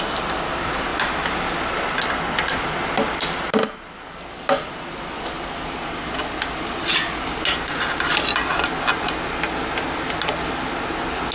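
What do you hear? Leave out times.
Hand ratchet wrench clicking and steel tools clinking against the exhaust fittings as the exhaust pipe bolts are worked loose. The sharp clicks come irregularly, in short clusters, over a steady background hum.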